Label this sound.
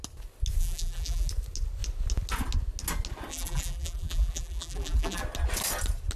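knocking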